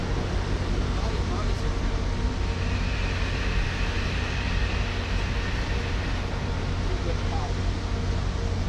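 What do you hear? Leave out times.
Metro-North electric train idling at the platform, its rooftop equipment running with a steady low hum and drone.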